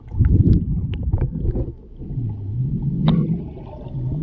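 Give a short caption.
Muffled underwater gurgling and bubbling of water moving around a submerged camera, swelling and fading irregularly, with scattered sharp clicks.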